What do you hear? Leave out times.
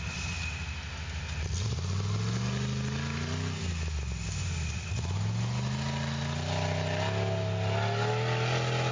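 Competition off-road 4x4 truck's engine revving hard, the revs rising and falling again and again as it drives through a creek crossing and climbs a bush track, passing close by.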